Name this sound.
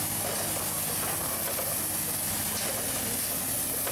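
spray gun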